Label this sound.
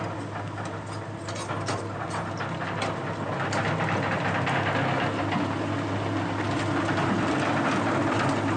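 excavator engine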